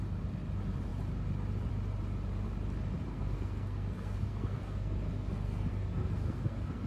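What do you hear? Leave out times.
A small sailboat's auxiliary engine running steadily under way as a constant low hum, with wind noise on the microphone.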